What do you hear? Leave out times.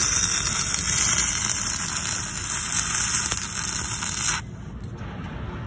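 Stick-welding arc crackling steadily as a 3/32-inch 6013 electrode burns at 90 amps.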